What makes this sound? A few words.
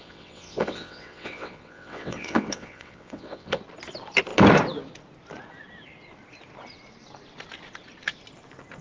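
motorhome door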